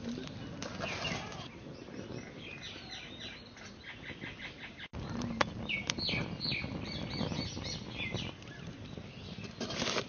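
Small fire of dry twigs crackling and popping, with birds chirping in quick, evenly spaced runs. About nine and a half seconds in comes a louder, denser burst of noise as a whole watermelon is set down onto the burning twigs.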